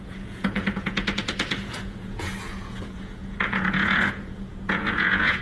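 Chalk on a chalkboard making a dotted line: a fast run of sharp clicks, about ten a second, then two shorter, scratchier rattling runs near the end.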